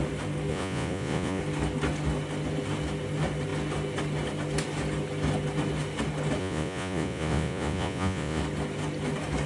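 Candy front-loading washing machine in its rinse cycle: the motor hums steadily as the drum turns, with water sloshing and the wet load tumbling and splashing inside.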